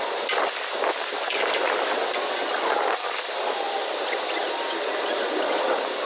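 A steady rushing noise with four sharp clinks in the first half.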